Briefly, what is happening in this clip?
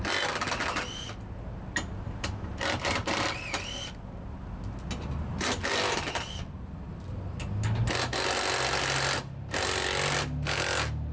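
Impact wrench hammering the front wheel's lug nuts loose in repeated short bursts, some with a rising whine as the motor spins up, to take the wheel off.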